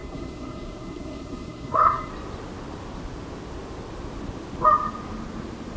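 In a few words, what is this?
goose call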